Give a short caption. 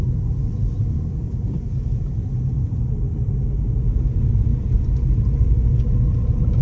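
A car driving slowly along a narrow lane, heard from inside the cabin: a steady low rumble of engine and tyres on the road.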